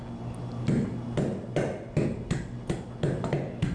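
A wooden pestle pounding garlic cloves in a metal pot: about ten strikes at a quickening pace, each a sharp knock with a short ring from the pot.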